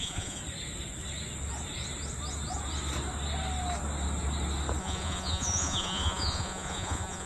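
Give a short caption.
Evening outdoor ambience.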